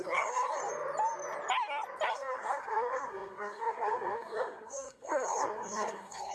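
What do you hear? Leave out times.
A litter of German Shepherd puppies barking, yipping and whining over one another almost without pause.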